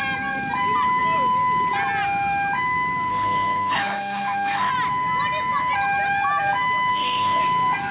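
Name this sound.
siren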